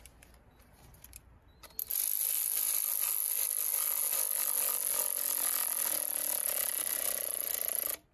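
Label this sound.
cordless ratchet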